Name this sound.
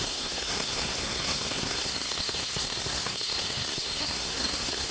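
angle grinder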